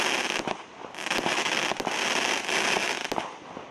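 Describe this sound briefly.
Spook Fireworks Sonic Attack 16-shot barrage cake firing.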